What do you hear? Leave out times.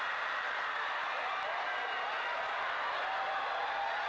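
Large audience laughing hard, many voices overlapping in loud, unbroken laughter.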